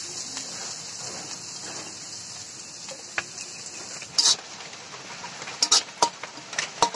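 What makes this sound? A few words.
frying food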